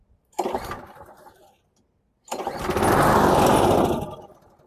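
Briggs & Stratton engine of a 1998 Craftsman mower turning over on two recoil pull-start attempts. The first is a short pull about half a second in; the second, about two and a half seconds in, is longer and louder. The engine does not keep running, a no-start that the owner puts down to the carburettor.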